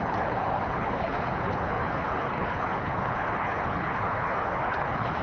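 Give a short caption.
Heritage NSWGR 620/720 class diesel railmotor set running along the line: a steady, even rumble and hiss of engine and wheels, with a few faint ticks.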